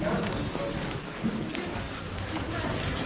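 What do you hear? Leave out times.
Pedestrian street ambience: footsteps clicking on stone paving, mixed with the talk of passers-by.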